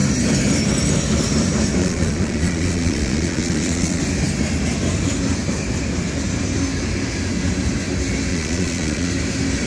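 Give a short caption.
Norfolk Southern freight train rolling past at close range.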